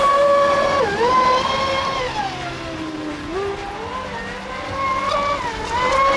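Traxxas Spartan 6S RC speed boat's brushless electric motor whining as the throttle is worked. The pitch climbs at the start, dips briefly after a second, falls away about halfway through, then climbs steadily again toward the end.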